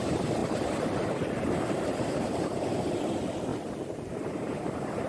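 Sea surf washing onto a beach, a steady wash of noise, with wind rumbling on the microphone.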